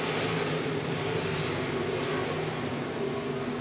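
Several IMCA stock cars' V8 engines running together around a dirt oval, a steady drone of overlapping engine notes.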